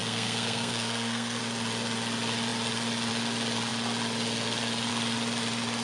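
Neato XV-11 robot vacuum cleaner running as it drives along the wall, its motors giving a steady hum with a constant low tone and a hiss over it.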